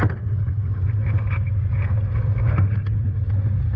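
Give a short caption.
Nacra 17 catamaran under sail, heard on board: a steady low rumble of rushing water and wind.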